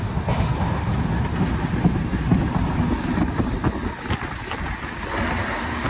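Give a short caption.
Passenger train running at speed, heard from inside the coach at an open window: the wheels clatter over the rails under a steady rush of wind.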